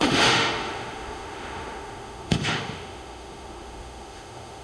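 Phantom X-9, a 9-shot consumer fireworks cake, firing. A shell bursts overhead with a sharp bang and an echoing decay, and a second, shorter sharp bang follows about two seconds later.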